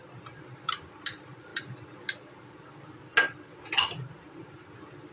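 Metal spoon clinking against a ceramic bowl as rice flour is knocked off it into the mixing bowl: about seven sharp, separate taps, the loudest two about three and a half and four seconds in.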